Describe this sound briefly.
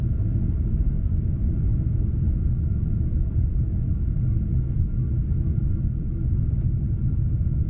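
Steady cabin noise inside a Boeing 777-200 airliner descending on approach to landing: a loud, deep, even rumble with faint steady hum tones above it.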